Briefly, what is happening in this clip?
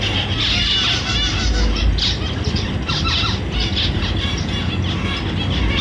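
Zebra finches chirping: a steady run of short, high calls, some in quick clusters.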